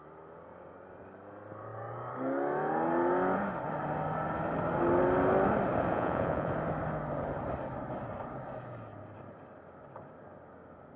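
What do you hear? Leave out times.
Kawasaki Z900's inline-four engine under hard acceleration.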